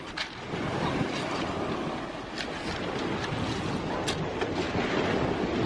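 Sea waves breaking and washing over shingle against a wooden groyne, with wind buffeting the microphone. A few sharp clicks stand out, about half a second in and twice more later.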